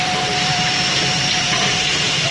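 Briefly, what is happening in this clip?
Case IH Steiger 540 CVX four-wheel-drive tractor's diesel engine running steadily as it pulls an air seed cart and air drill past while seeding, with a steady whine through most of it.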